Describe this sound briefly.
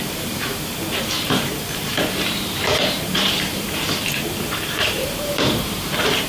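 Metal teaspoon stirring and scraping a thick dessert in a small plastic cup.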